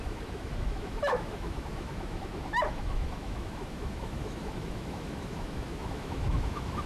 Velemín, Velemín, Czechia - Wind and rubber bands at Milešovka
The highest mountain in the České středohoří, Milešovka (837m), also known as Hromová hora, Milleschauer, Donnersberg is the windiest place in the Czech Republic. The average wind speed is 30.5 km / h, with no wind on average 8 days a year, on average 280 days a year there is a strong wind, there are about 35 storms a year. If it is clear you can see from the top the Giant Mountains, the Jizera Mountains, the Šumava Mountains and sometimes the Alps. The Poet Petr Kabeš watched the weather at the Meteorological Observatory from 1974 to 1977. I tested how the wind could handle the stretched rubber band.